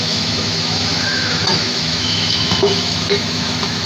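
Sliced onions sizzling steadily in hot oil in a metal pan, stirred with a wooden spatula that knocks against the pan three times in the second half.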